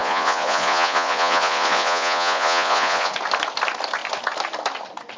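Large seated audience laughing and clapping together; the applause thins out and fades away near the end.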